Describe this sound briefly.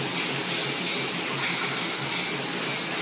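Screw-making machine running in a factory.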